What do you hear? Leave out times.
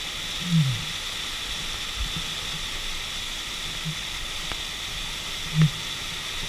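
Waterfall rushing beside the rappeller, a steady hiss of falling water, with a few brief low sounds now and then.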